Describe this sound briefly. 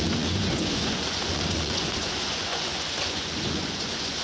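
Steady rain with thunder rumbling again and again.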